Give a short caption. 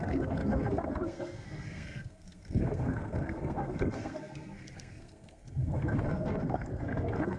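Scuba diver breathing through a regulator underwater.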